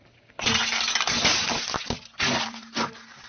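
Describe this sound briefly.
A car tyre rolling over and crushing brittle objects on asphalt.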